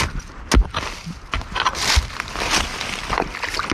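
A short-handled digging tool chopping into a muddy creek bank to open a bait hole: about half a dozen sharp, irregular strikes into dirt and roots, with scraping of soil and dry leaves between them.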